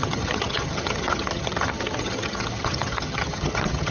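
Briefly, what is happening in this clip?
Steady rain with irregular sharp hits of single drops close by.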